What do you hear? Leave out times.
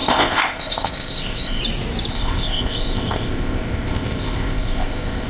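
Kitchen knife cutting green capsicum and onion on a wooden cutting board: sharp knocks of the blade on the board, unevenly spaced, in short runs.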